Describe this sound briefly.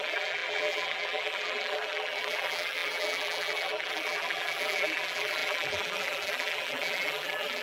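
Pressure washer running with a foam cannon lance spraying thick foam, a steady hiss over a constant hum.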